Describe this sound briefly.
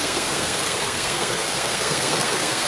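Fast-flowing river water rushing over rocks near a waterfall: a steady, loud rush.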